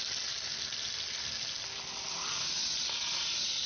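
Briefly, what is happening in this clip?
Pork chops sizzling in butter in a pan over high heat.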